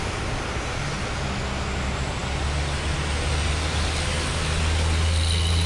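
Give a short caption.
Freeway traffic.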